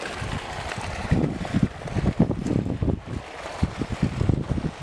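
Wind buffeting the microphone in uneven low gusts over a steady outdoor hiss.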